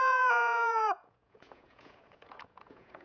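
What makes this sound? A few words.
rubber chicken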